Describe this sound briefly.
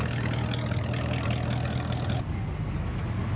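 Classic cars' engines running at low speed as they cruise slowly past, a steady deep rumble.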